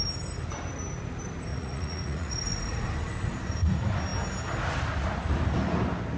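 Garbage truck running at a steady low rumble, with a sharp thump about three and a half seconds in and a hiss of air just after.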